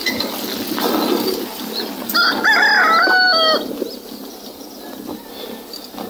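A rooster crowing once, about two seconds in: a single stepped call lasting about a second and a half, over steady faint background noise.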